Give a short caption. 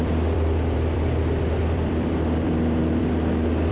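Cessna 152's four-cylinder Lycoming engine and propeller droning steadily in flight, heard from inside the cockpit.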